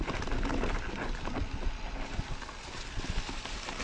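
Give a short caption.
Mountain bike descending a dirt and stone trail: tyres crunching and rattling over the ground, with frequent knocks and clatter from the bike, and a steady low wind rumble on the microphone.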